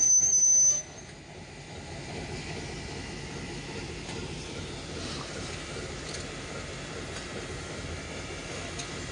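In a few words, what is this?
train wheels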